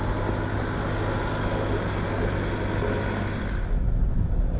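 Vehicle engine running steadily with a low hum; the rushing noise above it eases off about four seconds in.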